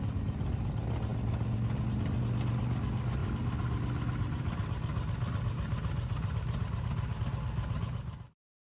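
Motorcycle engine running steadily at a low, even speed. It cuts off suddenly near the end.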